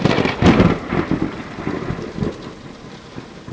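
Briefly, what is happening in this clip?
Thunder over steady rain.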